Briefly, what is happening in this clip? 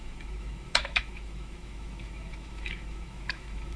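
Typing on a computer keyboard.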